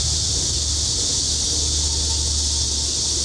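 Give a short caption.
Steady outdoor background noise: a loud, even high hiss over a low rumble, with no distinct events.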